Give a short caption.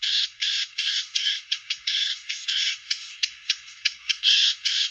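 Eurasian blackcap calling.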